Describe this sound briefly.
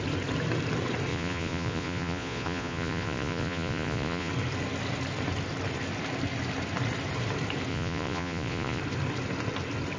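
Water boiling in a kadai beneath a perforated steamer plate, a steady hiss with faint bubbling, as momos are set in to steam.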